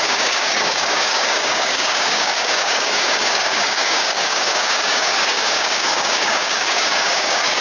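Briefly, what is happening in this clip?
Heavy storm rain coming down hard: a steady, dense hiss with fine pattering of drops, unchanging throughout.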